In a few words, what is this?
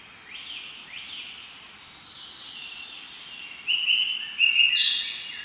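songbird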